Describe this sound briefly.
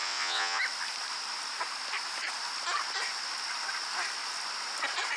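Young mallard pecking and dabbling at dirt and gravel with its bill: a quick, irregular run of small sharp clicks and taps, sometimes in clusters of several.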